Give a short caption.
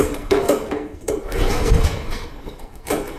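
Tecumseh VLV55 engine on an Ariens walk-behind mower being pull-started with its recoil cord.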